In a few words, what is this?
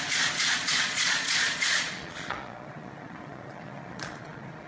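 cocktail shaker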